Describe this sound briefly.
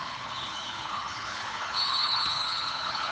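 Echoing sports-hall din during a volleyball serve and rally: scattered sharp knocks of balls being hit and bouncing, short high squeaks, and a steady murmur of crowd voices.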